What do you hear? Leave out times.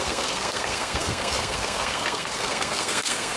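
Vegetables sizzling in a hot wok over a wood fire: a steady crackling hiss.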